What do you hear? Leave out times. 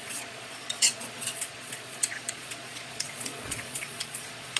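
A person eating crispy fried duck with rice: chewing.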